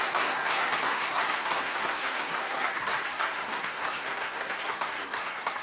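Audience applauding, many hands clapping, fading steadily away.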